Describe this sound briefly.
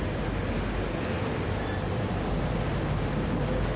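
Intermodal freight train of truck trailers on spine cars rolling past close by.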